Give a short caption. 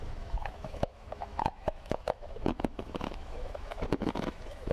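Ice cubes coated in matcha powder being bitten and crunched between the teeth: a rapid, irregular run of sharp cracks and crunches, over a steady low rumble.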